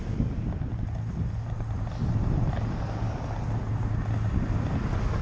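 Wind buffeting the microphone of a handlebar-mounted camera on a moving bicycle, a steady low rumble of the ride with a constant hum underneath.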